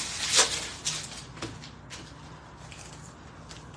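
Hockey card pack wrapper crinkling as it is torn open and the cards are pulled out, loudest in the first second. After that come faint rustles of cards being slid through by hand.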